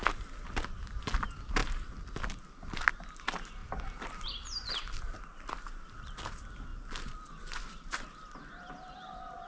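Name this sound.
footsteps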